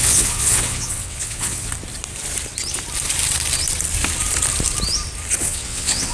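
Long grass leaves rustling and crackling as they are pushed aside close to the microphone, in a run of small clicks. A few faint short high chirps sound now and then behind it.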